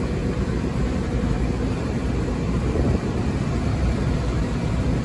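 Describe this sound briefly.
Steady low mechanical rumble with a faint hum, unchanging throughout, like machinery or a large fan running in the background.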